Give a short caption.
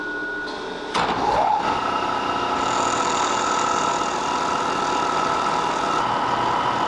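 Vertical milling machine running a 1/4 inch ball nose end mill through a metal bar to cut a groove.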